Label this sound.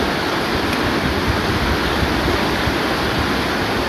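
river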